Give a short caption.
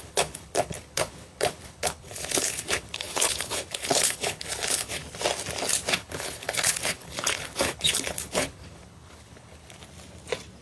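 Hands squeezing and kneading thick slime, giving rapid sticky crackles and pops as trapped air bursts. The pops come in clusters.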